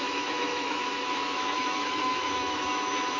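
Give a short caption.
Water poured into a blender jar of chopped carrots, with a few light clicks.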